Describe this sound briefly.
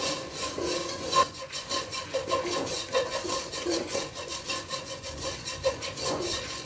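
Wooden spatula scraping and stirring sliced shallots and spice powders around a granite-coated pan in quick, repeated strokes.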